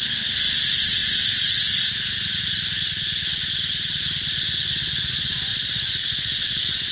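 Cicadas calling in a steady, high-pitched chorus that holds without a break, with a low, fast-pulsing hum beneath it.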